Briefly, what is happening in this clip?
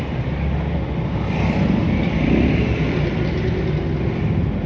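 Steady engine and road rumble from a vehicle driving through town traffic.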